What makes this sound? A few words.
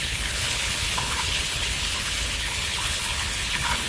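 frying meat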